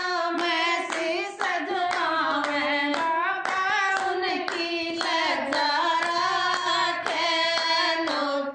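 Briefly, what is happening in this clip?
A group of women singing a Hindi devotional bhajan together without instruments, keeping time with steady rhythmic hand claps.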